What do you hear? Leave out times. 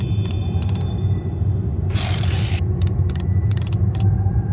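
Wind-up key in the back of a clockwork robotic bird being gripped and turned by a rusty metal tool. A string of short metallic ratchet-like clicks sounds in small groups.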